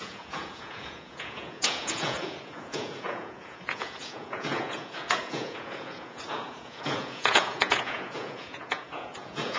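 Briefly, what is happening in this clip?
Irregular wooden knocks and taps echoing in a large hall: chess pieces being set down on a board and the chess clock being pressed.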